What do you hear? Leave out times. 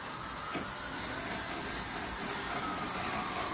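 Emergency vehicle siren in a wail pattern.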